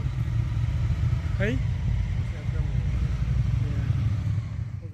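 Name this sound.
motorcycle engine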